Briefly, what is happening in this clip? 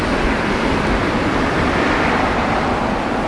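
Engine noise of an approaching Boeing 787-9 airliner on final approach, heard as a steady wash of jet noise without distinct tones.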